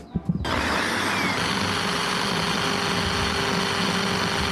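Small handheld electric drill running with a steady high whine as it bores a hole through a hard plastic waterproof action-camera case. It starts about half a second in, after a few light knocks, and cuts off suddenly at the end.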